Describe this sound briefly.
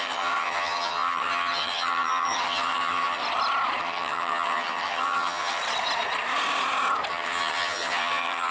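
A dense chorus of wetland animals calling from the reedbed, many calls overlapping.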